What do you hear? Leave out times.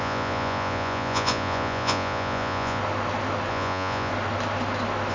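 Mountain yam (yamaimo) being grated on a plastic grater over a ceramic bowl: faint scraping strokes over a steady low hum and hiss.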